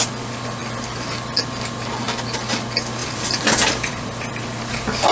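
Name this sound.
handling noise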